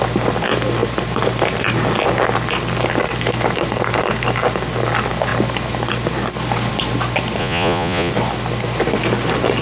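Close-miked chewing of a mouthful of natto rice: a steady run of soft, irregular wet clicks and smacks from the mouth. A steady low hum sits underneath.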